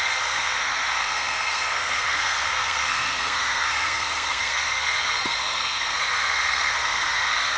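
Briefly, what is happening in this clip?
Heat gun blowing steadily on a CRT's bonded safety glass, softening the clouded, bubbled bonding layer (the 'cataract').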